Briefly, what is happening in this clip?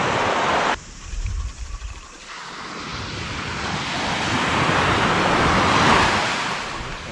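Surf breaking on a beach, the wash of noise swelling and easing, with wind rumbling on the microphone.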